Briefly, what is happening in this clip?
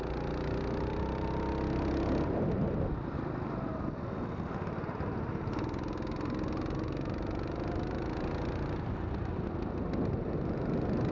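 Small go-kart engine heard from onboard at racing speed, its pitch climbing as the throttle opens and dropping back into the corners several times over.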